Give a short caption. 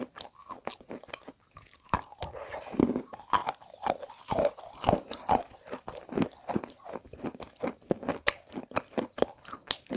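Close-up crunching and chewing of pieces of chalk coated in edible clay paste.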